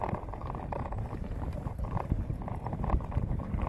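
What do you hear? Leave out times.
Riding noise from a bicycle on a wet street: wind on the handlebar-mounted camera's microphone and the tyres on tarmac, with many small clattering knocks from the bike.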